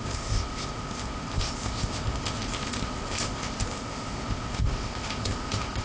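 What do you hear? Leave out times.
Trading cards being flicked through, slid and set down one by one by hand, giving scattered light clicks and snaps over a faint steady electrical hum.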